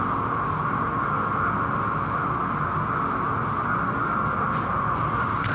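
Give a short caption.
Automatic tunnel car wash heard from inside the car: a steady hiss of water spray and cloth brushes washing over the body and glass.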